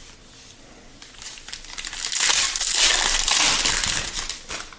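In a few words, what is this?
card pack wrapper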